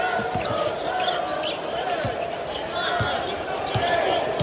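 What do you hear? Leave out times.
A basketball bouncing on the court during live play, a scatter of short knocks, under indistinct voices and shouts in a large arena.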